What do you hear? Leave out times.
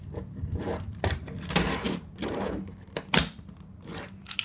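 Hard plastic parts of a Transformers Bumblebee toy figure being worked by hand: an irregular run of small clicks and snaps as panels swing and lock into place, with a few sharper, louder snaps.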